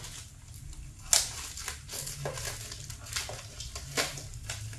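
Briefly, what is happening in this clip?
Plastic shrink wrap being torn and peeled off a book by hand: irregular crinkling and crackling, with a few louder crackles.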